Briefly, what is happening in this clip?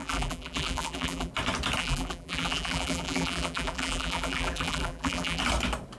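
Typing on a computer keyboard.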